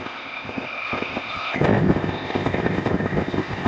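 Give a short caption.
F-35B's Pratt & Whitney F135 turbofan running on the ground as the jet taxis: a steady high whine over a dense, rough rumble.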